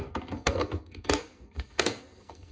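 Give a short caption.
Clear plastic food container being handled and its lid pressed on.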